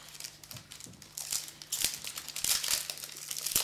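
Foil trading-card pack wrapper crinkling as it is torn open and the cards are slid out, in irregular crackly bursts that grow busier in the second half.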